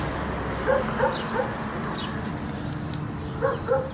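Miniature pinscher giving short, high yips: a few quick ones about a second in and two more near the end.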